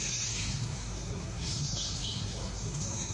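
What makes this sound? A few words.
bird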